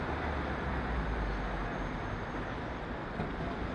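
City street traffic: a steady wash of road noise with a deep engine rumble that swells about half a second in and eases off by the middle.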